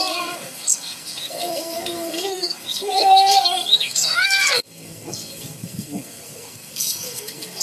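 Mugimaki flycatcher singing busily: quick high chirps and twittering trills. Lower wavering calls sound beneath them in the first half. The sound cuts off abruptly just before halfway, then fainter chirping carries on.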